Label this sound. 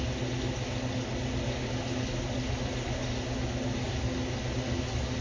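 aquarium pump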